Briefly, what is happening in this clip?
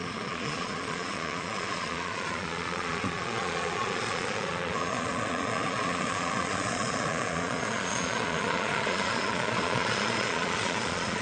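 C-130 Hercules turboprop transport aircraft taxiing past with their four propeller engines running, a steady engine-and-propeller drone.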